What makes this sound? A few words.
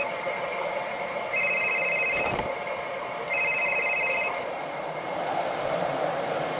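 trilling ring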